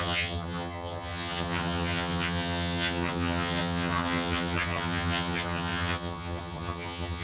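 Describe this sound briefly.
Water poured from a plastic jug, splashing steadily into the water-filled cardboard maze.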